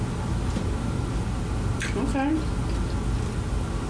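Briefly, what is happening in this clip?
Close-up eating sounds of a sauce-dipped fried chicken strip being bitten and chewed.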